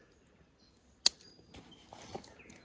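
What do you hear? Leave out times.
Victorinox Huntsman Plus pocketknife scraping tinder from bark in quick repeated strokes.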